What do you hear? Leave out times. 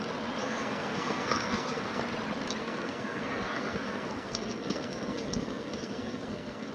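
Steady wind and road noise on the microphone of a phone riding on a moving bicycle, played at double speed.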